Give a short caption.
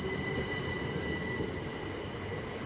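Southeastern Electrostar electric train moving along the platform with a low rumble from its wheels.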